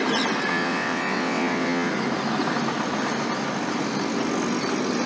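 Steady outdoor city background noise, a distant even hum, with no single sound standing out.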